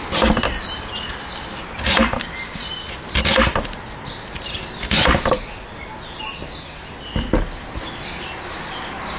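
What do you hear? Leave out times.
Cleaver chopping lemongrass and garlic on a wooden cutting board.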